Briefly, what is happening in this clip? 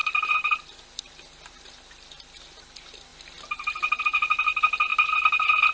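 A frog calling: a steady, fast-pulsing trill on one pitch.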